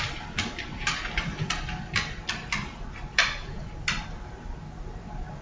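Computer mouse clicking and scraping in short, irregular bursts, roughly two a second, as text is drawn on screen; the clicks stop about four seconds in.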